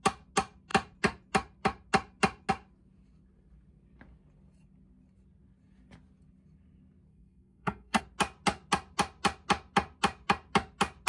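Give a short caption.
Rubber mallet rapidly tapping a seized, corroded outboard propeller to knock it loose from the shaft.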